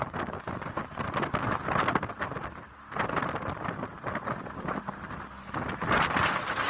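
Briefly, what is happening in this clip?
A car driving at speed, with wind rushing past and buffeting the microphone over the road noise in uneven gusts.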